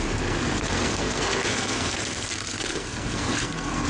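Dry brush, saw palmetto fronds and sticks crackling and snapping as a Jeep Wrangler crawls through them, with one sharp snap about three and a half seconds in.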